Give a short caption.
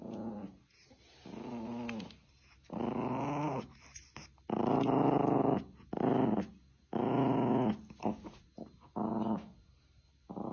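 A Pomeranian puppy and a Pomchi growling in play while tussling over a tennis ball.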